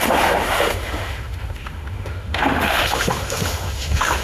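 Pond water splashing and sloshing as people wade through it and fish thrash at a gill net, in two spells, with a sharper splash near the end.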